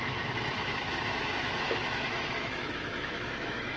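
Steady hiss of static from a Bearcat CB radio's speaker: the open channel after a radio check call, with no station answering. A low engine hum runs underneath.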